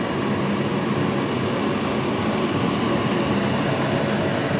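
Steady, even hiss and rush of an egg-and-mushroom omelette frying in a non-stick pan on the hob.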